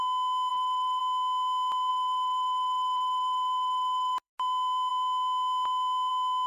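Loud, steady 1 kHz line-up test tone of the kind that accompanies colour bars. It cuts out briefly about four seconds in, then resumes unchanged.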